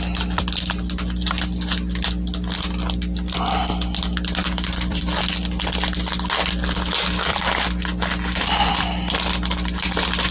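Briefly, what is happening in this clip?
Foil Pokémon booster pack wrapper crinkling and tearing as it is opened by hand, a busy run of small crackles and rustles, over a steady low hum.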